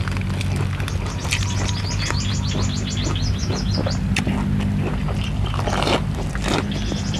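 A bird calling in two runs of rapid, high, repeated chirps. Between and under them come sharp crunches and clicks of chewing and handling crisp food.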